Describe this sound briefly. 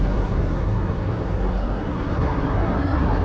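Road traffic.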